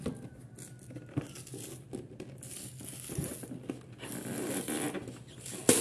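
A cardboard trading-card collection box being prised open by hand: its seal tearing and flaps scraping in short rustling bursts, with one sharp snap near the end.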